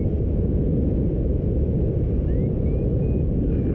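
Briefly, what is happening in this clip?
Strong wind buffeting the microphone in a steady low rumble, with faint short high chirps now and then.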